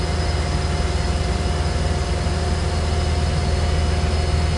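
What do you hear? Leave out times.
Abrasive fast-wire CNC profile saw running steadily while cutting a dense polyisocyanurate foam block: a constant deep hum with several steady high whines over a hiss.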